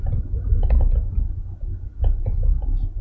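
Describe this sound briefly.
Stylus tip tapping and scratching on the screen of an XP-Pen Artist 15.6 Pro pen display during sketching: irregular light taps and clicks.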